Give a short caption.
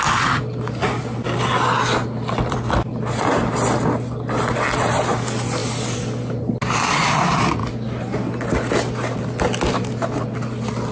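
Paper and cardboard fast-food packaging being handled and opened: soft rustling and crinkling with scattered light taps and clicks, over a faint steady hum.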